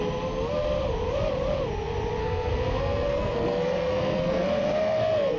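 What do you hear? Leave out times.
FPV quadcopter's brushless motors and propellers whining, the pitch rising and falling as the throttle changes.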